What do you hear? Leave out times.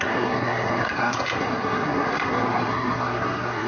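RIDGID 535 threading machine switched on and running.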